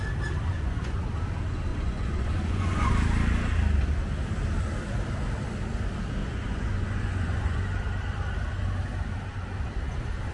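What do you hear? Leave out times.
Street traffic ambience.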